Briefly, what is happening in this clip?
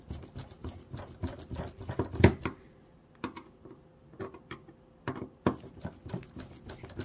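Hand screwdriver driving a screw into a metal bracket on a laser-printer fuser unit.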